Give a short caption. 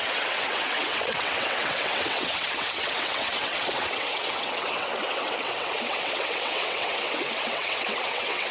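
Shallow, fast river rapids rushing over stones.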